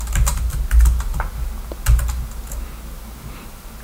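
Computer keyboard typing: a scattering of soft key clicks, thinning out toward the end.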